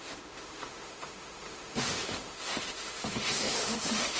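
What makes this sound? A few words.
cloth rustling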